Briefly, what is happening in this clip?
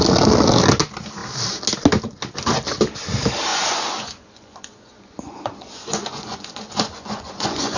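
Knife blade slitting the packing-tape seals along the top of a cardboard box.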